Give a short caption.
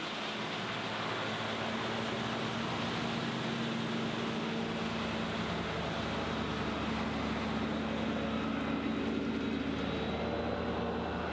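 A MerCruiser 5.0 MPI V8 stern-drive engine running at speed on the Larson Cabrio 240 sports cruiser, over the rush of its hull and wake on the water.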